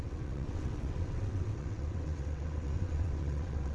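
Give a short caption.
Wright StreetDeck double-decker bus on the move, heard from inside the saloon: a low engine and road rumble that swells and eases several times.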